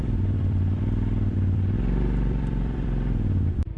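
Polaris RZR side-by-side's engine running on a trail, its pitch falling and rising twice as the throttle is eased and reapplied, then dropping suddenly to a quieter, steadier sound near the end.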